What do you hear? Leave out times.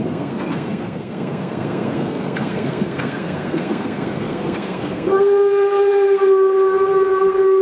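Narrow-gauge steam locomotive on the move, heard from its front end: a steady rumble of the running gear and wheels on the rails.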